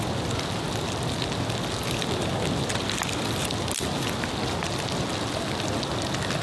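Small fire of paper birch bark and twigs just catching inside a drilled log stove, burning with a faint steady crackle and hiss, with a few sharp snaps, the loudest about four seconds in.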